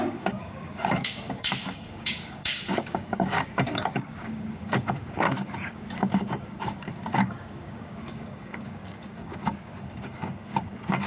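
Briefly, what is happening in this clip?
Metal engine parts clinking, knocking and scraping irregularly as they are worked loose and handled by hand while the oil cooler of a Jaguar diesel engine is removed.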